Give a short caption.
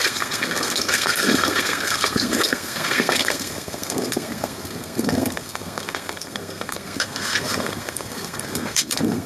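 Milk being heated in an aluminium pot over a wood fire: scattered crackles and sharp clicks from the burning wood and a metal ladle knocking against the pot, with some liquid sloshing as the milk is stirred and ladled.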